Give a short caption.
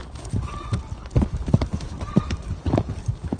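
Hoofbeats of a horse cantering over dry, hard-packed grass, a run of uneven thuds.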